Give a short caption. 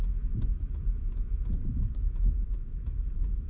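Car driving on the road: a steady low rumble of tyres and engine, with a few short swells of hiss here and there.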